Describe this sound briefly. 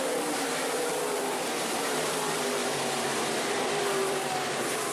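Several winged sprint car engines racing at high revs on a dirt oval, overlapping, their pitches rising and falling as the cars pass.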